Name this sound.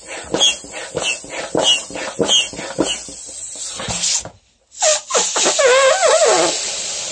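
balloon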